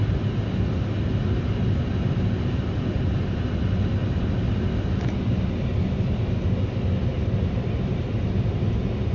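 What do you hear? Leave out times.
Cabin noise inside an Embraer 190 airliner: a steady rumble of its GE CF34 turbofan engines and airframe.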